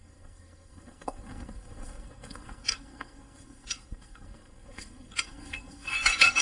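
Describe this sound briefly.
Scattered light clicks and metallic clinks of tools and engine parts being handled.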